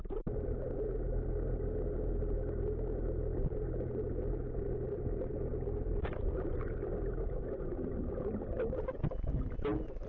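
Muffled underwater sound from a submerged camera: a loud rumble with a steady low motor hum carried through the water, the hum fading about three-quarters of the way through. A few sharp knocks come in the middle and near the end.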